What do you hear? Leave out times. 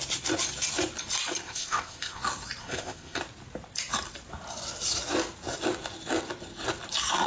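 Hard ice being crunched and chewed, mixed with a metal spoon clinking and scraping against a glass bowl of crushed ice, in a dense run of irregular short crackles.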